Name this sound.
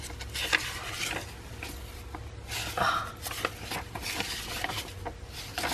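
paper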